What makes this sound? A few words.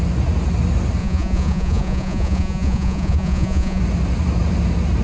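freight train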